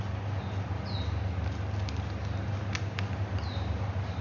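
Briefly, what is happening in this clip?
Steady low background hum, with a few short high chirps falling in pitch and scattered light ticks.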